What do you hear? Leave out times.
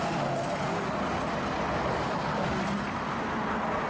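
Steady road-vehicle noise, an even rush of engine and traffic sound with no distinct tones, holding level throughout.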